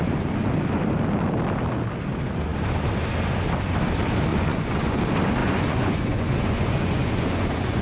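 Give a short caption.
Wind rushing over the microphone at riding speed, with the Yamaha Exciter 150's single-cylinder four-stroke engine running steadily underneath.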